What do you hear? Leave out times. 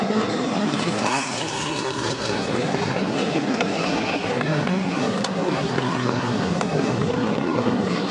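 Several historic GT race cars, among them the Ford V8-engined TVR Griffith 400, passing at racing speed, their engines revving up and down through gear changes as one car follows another.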